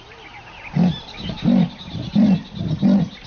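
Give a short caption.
Leopard giving its rasping call.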